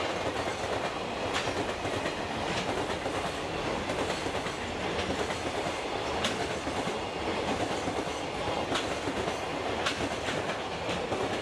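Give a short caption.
Container freight train hauled by an EF210-300 electric locomotive passing at speed, a steady rumble of wagons with repeated clicks of wheels over rail joints.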